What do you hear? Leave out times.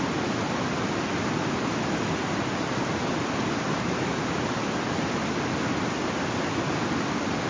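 Mountain creek rushing over a rocky, boulder-strewn bed: a steady, even rush of water.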